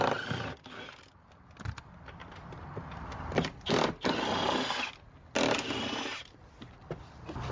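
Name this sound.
cordless power tool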